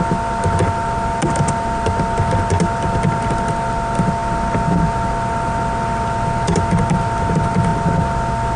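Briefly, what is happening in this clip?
Typing on a computer keyboard in irregular bursts of keystrokes, with pauses between words, over a steady high hum.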